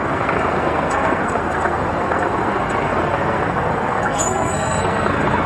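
Colas Class 37 diesel locomotive with its English Electric V12 engine running steadily as it approaches slowly.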